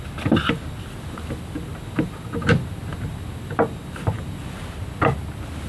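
About half a dozen light, scattered metal clicks and knocks as a motor with its shaft coupler is fed onto a CNC machine's Y-axis rail by hand.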